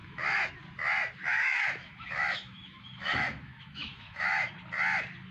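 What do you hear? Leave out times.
Birds calling over and over.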